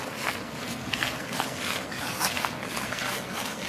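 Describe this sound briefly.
Choppy seawater splashing and slapping against a kayak hull in a continuous, irregular patter.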